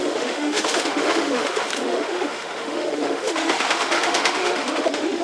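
Racing pigeons cooing in a loft, a steady overlapping chorus of low coos. There are two short spells of rustling, about half a second in and around three and a half seconds in.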